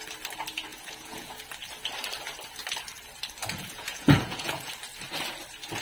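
Dried salted fish (tuyo) frying in shallow oil in a non-stick pan, a steady crackling sizzle with small spits as two more fish are laid into the hot oil. A single loud thump comes about three and a half seconds in.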